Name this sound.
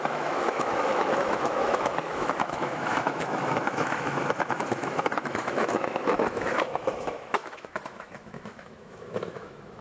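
skateboard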